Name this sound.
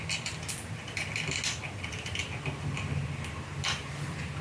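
metal parts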